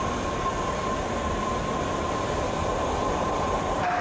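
Steady mechanical hum with a thin, steady whine running through it, and a brief louder noise about four seconds in.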